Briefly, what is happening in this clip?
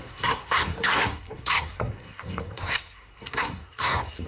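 Scallions simmering in a little liquid in a nonstick wok.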